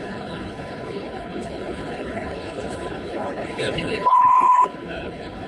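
Chatter of a crowded convention hall, cut a little over four seconds in by a loud, steady single-tone censor beep about half a second long, dubbed in over the sound to hide words for privacy.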